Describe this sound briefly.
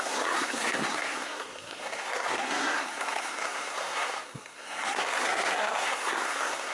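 Skis carving turns on groomed snow.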